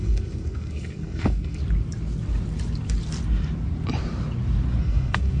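Water trickling and dripping as a wet fishing line and a collapsible net fish trap are hauled up out of a river by hand, with a few small clicks of handling scattered through.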